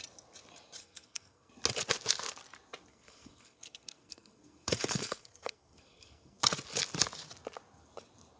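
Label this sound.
soil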